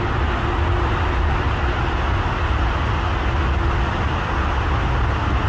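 Steady outdoor background noise: a constant hiss with a deep rumble beneath it and a faint hum, with no distinct events.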